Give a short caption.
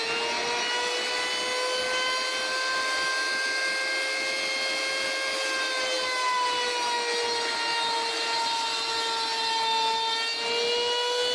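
Router spindle on a homebuilt CNC router running at high speed while milling particleboard.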